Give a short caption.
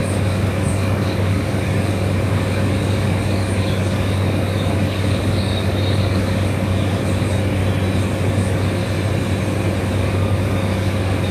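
A steady low hum with an even rushing noise over it and a faint high tone, unchanging throughout: a machine running continuously.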